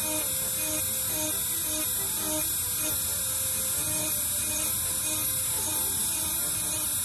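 Micromotor rotary carving tool running steadily, a hum with a high whine, as its abrasive stone bit cuts feather lines into a wooden bird carving.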